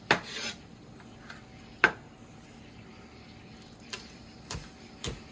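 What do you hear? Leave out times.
Knife cutting scallions on a cutting board: scattered knocks of the blade on the board at an irregular pace, with a faint steady hum underneath.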